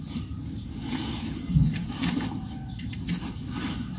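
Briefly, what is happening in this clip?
Rustling and light scraping as an uprooted banana plant is shifted about, over a steady low rumble.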